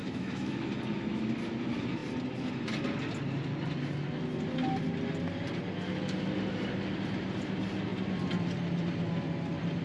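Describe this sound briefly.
Self-propelled forage harvester running steadily while chopping corn and blowing silage into a truck: a continuous low mechanical drone.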